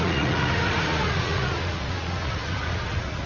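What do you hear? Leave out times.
Off-road 4x4 vehicle's engine running steadily with a low hum.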